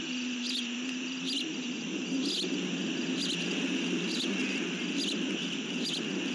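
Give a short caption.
Insects chirping steadily outdoors.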